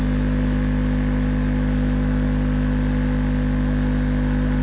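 JL Audio 10W7 subwoofer playing a steady 50 Hz test tone at low power: an even, unchanging low hum with overtones.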